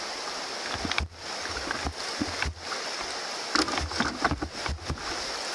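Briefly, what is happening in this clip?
Whitewater rapids rushing steadily around a canoe, with occasional sharp paddle splashes and knocks.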